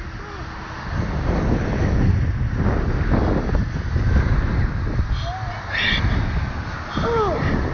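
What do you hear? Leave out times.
Wind buffeting the microphone of a camera mounted on a Slingshot reverse-bungee ride capsule as it hangs and sways, a low rumble that swells and dips.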